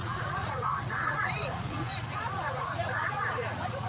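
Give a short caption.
Voices talking at a busy outdoor market stall, over a steady low hum.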